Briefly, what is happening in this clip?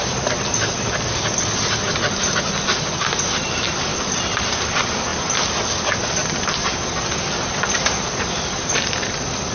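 Steady high-pitched drone of an insect chorus, with occasional light footsteps on pavement.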